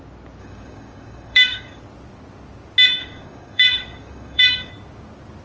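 Electric wheelchair joystick controller's buzzer beeping four times: one short beep, then three more in quick succession. Each beep starts sharply and fades away.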